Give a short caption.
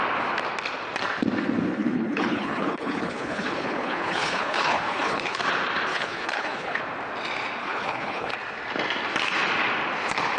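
Ice hockey shooting drill: skate blades scraping and stopping on the ice, sticks hitting pucks, and pucks cracking off the goalie's pads, the net frame and the boards.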